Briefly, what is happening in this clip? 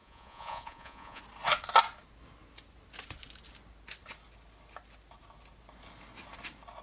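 Hands handling a plastic scale model and peeling masking tape from its canopy.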